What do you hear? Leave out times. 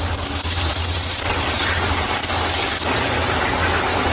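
Bread rolls deep-frying in hot oil: a steady sizzle with scattered crackles, over a steady low hum.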